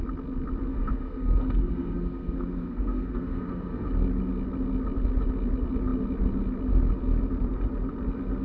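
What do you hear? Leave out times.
Steady low rumble and drone of a bicycle coasting fast downhill on asphalt: tyre noise on the road, carried through the bike-mounted camera.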